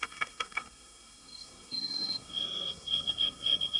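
A quick, even run of light clicks for about the first second. Then, after a short pause, a bird whistles high, clear notes: two longer ones, then a string of short notes a little lower, over faint outdoor background noise.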